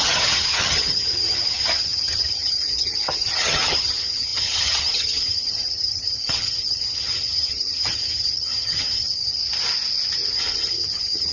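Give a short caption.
Steady high-pitched insect drone, such as crickets, with scattered clicks and knocks.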